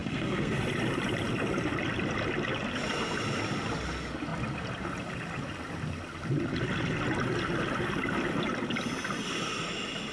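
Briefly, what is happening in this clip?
Scuba diver breathing through a regulator underwater.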